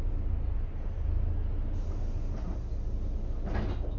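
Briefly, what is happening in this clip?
Volvo B7TL double-decker bus heard from inside while driving: a low, steady drone from its straight-six diesel engine, with scattered rattles and knocks from the body and fittings.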